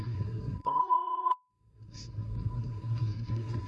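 Steady car-interior road and engine rumble, broken about a second in by a loud single-pitch bleep of just over half a second, the kind dubbed in to censor a word. It cuts off sharply into a moment of dead silence before the rumble comes back.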